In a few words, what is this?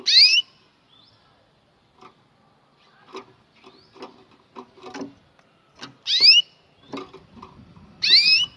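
canary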